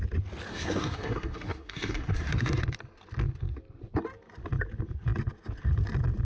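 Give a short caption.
Ferns and branches brushing and scraping against the camera, mixed with knocks and rattles from a mountain bike on rough, overgrown ground.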